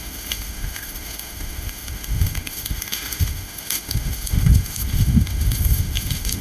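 Wood fire crackling inside a folding steel camp stove as the flames build. There are scattered small pops, one sharp loud pop about three and a half seconds in, and a low rumble that swells and fades.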